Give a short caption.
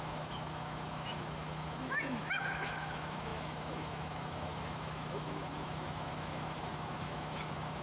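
Steady, unbroken high-pitched chorus of insects such as crickets in late-summer grass.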